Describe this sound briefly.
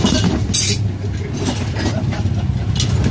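A few light, sharp metallic clinks over a steady low hum.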